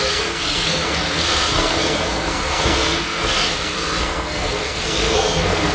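Electric drive motors of small combat robots whining steadily, with repeated surges of scraping noise as the robots push and ram each other across the arena floor.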